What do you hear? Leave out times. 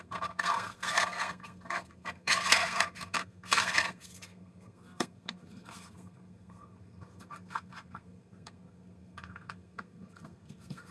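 Hands unwrapping small parts and sliding the black plastic tube sections of a telescope kit together: scattered light clicks and knocks.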